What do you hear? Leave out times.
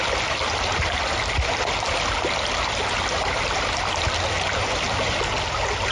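Shallow stream running fast over rocks, a steady rush of water with many small splashes and gurgles through it.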